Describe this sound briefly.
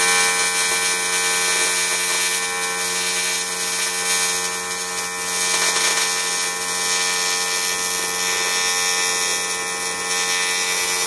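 TIG welding arc buzzing steadily as a bead is laid.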